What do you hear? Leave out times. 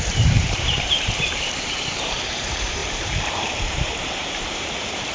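Steady hiss of fountain water splashing into its basin.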